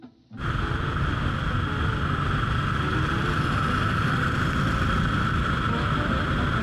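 Vintage Saroléa 350 SuperSport motorcycle engine running at road speed, heard from a camera mounted on the bike, with wind rushing over the microphone. It cuts in suddenly about half a second in, after the last faint notes of an acoustic guitar.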